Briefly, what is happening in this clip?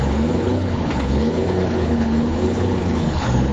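Straight-piped Cummins diesel of an ERF E10 290 tipper truck pulling uphill with no silencer, heard loud from inside the cab, its pitch rising and falling slightly as it works.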